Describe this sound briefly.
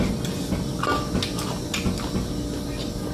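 A person eating close to the microphone: chewing and lip smacks.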